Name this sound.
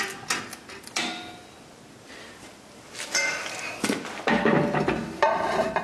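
brake drum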